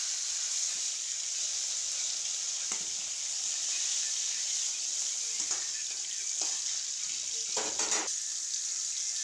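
Fish-head pieces sizzling in hot oil in a steel kadai, a steady hiss. A metal spatula scrapes and knocks against the pan a few times, longest about seven and a half seconds in.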